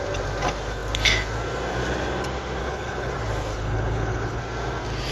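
Steady low hum inside the cabin of a Nissan Navara EL diesel pickup on the move: engine and road noise, with a couple of faint clicks about a half and one seconds in.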